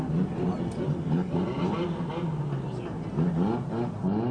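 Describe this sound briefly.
Several banger race cars' engines running and being blipped, their pitch rising and falling as they crawl round the track.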